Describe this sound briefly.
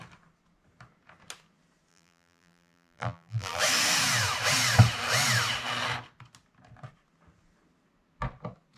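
Cordless drill-driver running a screw home through the woofer's frame into the particle-board baffle of a Cerwin Vega speaker, one screw at a time.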